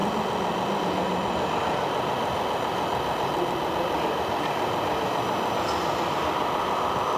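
Radio-controlled Scania timber truck model running its loading crane: a loud, steady mechanical drone with a constant whine near 1 kHz that does not let up.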